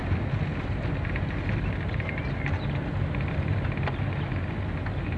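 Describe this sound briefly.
Ford Sierra 1.8 driving at a steady pace, heard from inside the cabin: a low, steady engine hum with tyre and road noise and scattered small clicks.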